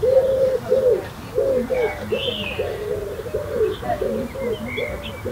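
A hen making soft, low, repeated clucking calls, about two a second, a contented murmur. Small songbirds chirp faintly and higher up.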